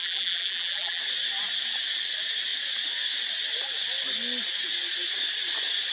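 Steady, high-pitched drone of an insect chorus, unbroken and even throughout.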